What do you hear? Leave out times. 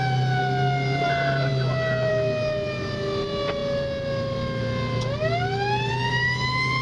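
Fire apparatus siren wailing.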